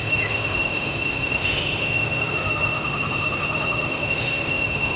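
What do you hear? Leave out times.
Steady, high-pitched drone of insects, cicadas or crickets, held on several unchanging tones. Short chirps and a few falling calls from other animals break in now and then.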